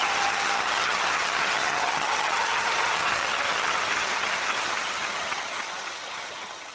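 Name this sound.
applause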